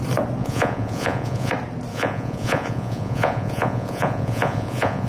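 Knife slicing an onion into thin slices on a plastic cutting board: a steady rhythm of sharp knife strikes on the board, about two a second.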